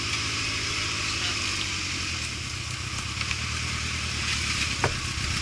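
An off-road vehicle's engine running steadily, with a fast even firing pulse. A short rising squeak comes about four and a half seconds in.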